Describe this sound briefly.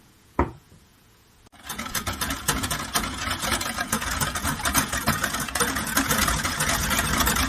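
Wire balloon whisk beating a thin liquid batter of egg, sugar, milk and oil in a glass bowl.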